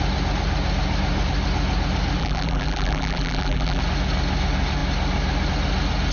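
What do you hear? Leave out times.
Heavy diesel engine of construction machinery running steadily with a deep, even drone.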